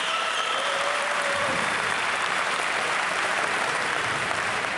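Audience applauding steadily, with a few brief shouts near the start.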